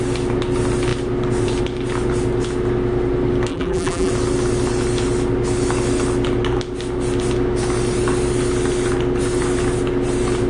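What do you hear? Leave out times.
Aerosol can of Rust-Oleum Camouflage 2x spray paint hissing in repeated bursts of varying length as tan coats go onto a rifle, with short pauses between passes. A steady low hum runs underneath.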